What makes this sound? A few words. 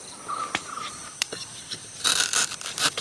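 knife cutting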